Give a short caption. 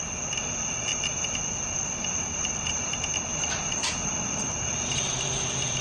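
Crickets trilling steadily at a high pitch.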